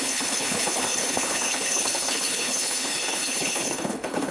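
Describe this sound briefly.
Diesel locomotives rolling by and moving off, their wheels squealing in high thin tones over the track noise.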